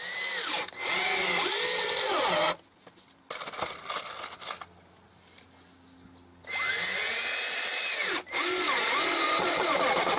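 Cordless drill driving particle board screws into a trailer storage bay's particle board wall. There are two long runs of the motor whine, each briefly let off partway through, with the pitch sagging and recovering as the screw bites. A short stuttering burst comes between the two runs.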